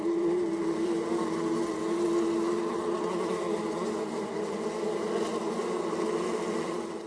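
A steady buzzing drone with a slightly wavering pitch, like an insect's buzz, that cuts off suddenly near the end.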